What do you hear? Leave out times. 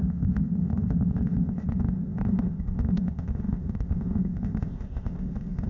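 Mountain bike riding fast along a dirt singletrack: steady low wind and tyre noise on the bike-mounted camera's microphone, with frequent clicks and rattles from the bike over the trail.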